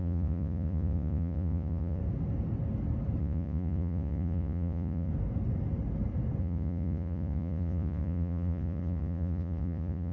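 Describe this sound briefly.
Cabin noise aboard an Airbus A319-132: a steady low rumble from the IAE V2500 turbofan engines and airframe, with a constant hum tone above it and no rise or change in loudness.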